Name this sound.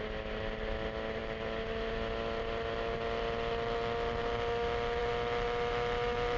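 race car engine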